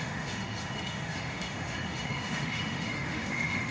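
Amtrak Cascades Talgo passenger train approaching: a low, steady rumble, with a thin high whine that grows louder near the end as the train draws closer.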